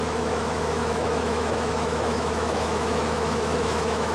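Many honeybees flying around a hive entrance, a faint, steady buzzing drone.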